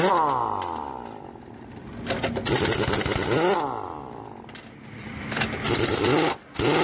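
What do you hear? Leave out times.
Pneumatic impact wrench on a truck wheel's lug nuts, run in several short bursts of hammering, each spinning up and winding down.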